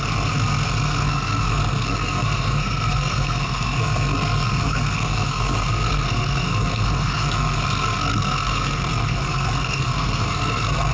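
Force 120 outboard motor running at a steady cruising speed, driving the boat along, with water and wind noise mixed in.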